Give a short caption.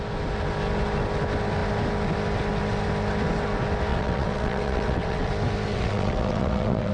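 Outboard motor running steadily with the boat underway at speed, over a rush of wind and water noise.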